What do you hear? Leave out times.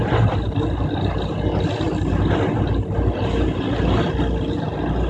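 Plasser 09-16 Dyna-CAT railway track tamping machine at work, its power unit and tamping units running as a steady mechanical noise with a constant hum, dipping briefly a few times.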